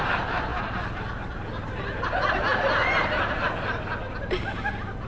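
Audience laughing in a comedy club. The laughter swells a second time about two and a half seconds in, then dies away near the end.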